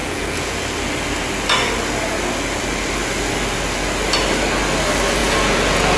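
TIG welding arc burning steadily, a soft even hiss over a low electrical hum, with two brief sharp clicks, about two and four seconds in.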